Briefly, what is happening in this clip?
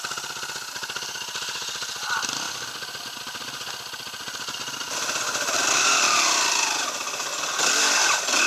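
Dirt bike engine heard from on the bike.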